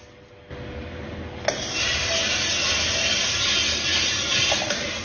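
Small gas-fired drum coffee roaster: a click about one and a half seconds in, then a steady rattling hiss as the green-bean charge pours from the hopper into the turning drum to start the roast.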